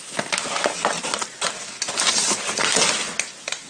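Plastic dry-cat-food bag rustling and crinkling as it is handled, in irregular crackly bursts with a few sharper crackles.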